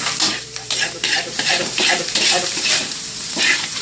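Metal spatula scraping and tossing scrambled egg and Chinese sausage around a metal wok in quick, irregular strokes, over a steady sizzle of frying.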